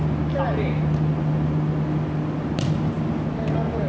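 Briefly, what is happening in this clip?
A steady low hum fills the indoor futsal hall.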